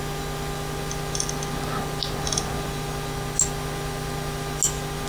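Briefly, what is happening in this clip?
A few soft computer mouse clicks over near silence.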